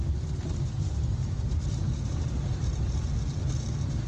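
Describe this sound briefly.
Suzuki Carry 1000's small four-cylinder engine running steadily on the move, heard from inside the cab as a constant low rumble mixed with road noise. A few short hissing swells rise over it now and then.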